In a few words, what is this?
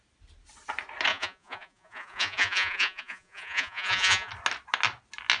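stones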